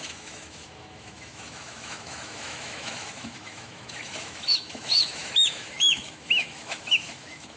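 Newly hatched duckling peeping: about seven short, high peeps in quick succession near the middle of the stretch, over faint rustling of straw.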